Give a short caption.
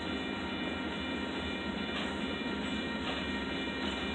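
Covered hopper cars of a freight sand train rolling past at steady speed: continuous wheel-on-rail rolling noise with a steady high ringing over it and a few faint clicks.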